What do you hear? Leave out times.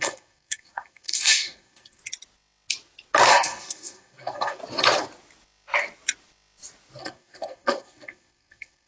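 Irregular short clicks and knocks over an open conference-call line.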